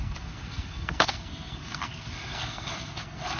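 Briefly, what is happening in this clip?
Hands pouring and mixing powdered fishing bait in a plastic bowl: plastic-packet rustling and scraping.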